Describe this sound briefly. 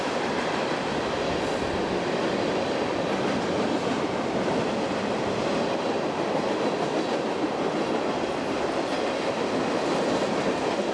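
Cars of a mixed freight train (tank cars, covered hoppers and boxcars) rolling past on the adjacent track, a loud, steady noise of steel wheels on rail.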